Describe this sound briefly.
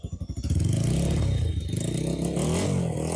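TVS Apache RTR 160 4V's single-cylinder four-stroke engine starting up through an Akrapovič-style carbon-tipped slip-on silencer held onto the exhaust.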